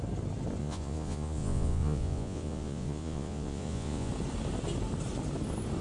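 Street traffic heard from inside a car: motorcycle and car engines running at an intersection, with a swell in engine noise about two seconds in as vehicles ahead pull away.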